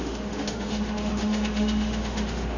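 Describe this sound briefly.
A steady run of short, evenly spaced high beeps like a reversing alarm.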